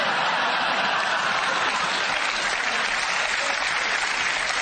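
Studio audience applauding, a dense, even clatter of clapping that holds at a steady level.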